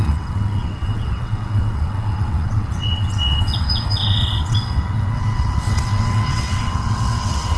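Distant electric RC warbird in flight, its motor and propeller giving a faint thin whine that grows louder near the end as the plane comes closer. A few short bird chirps come about three and a half seconds in, over a low steady rumble.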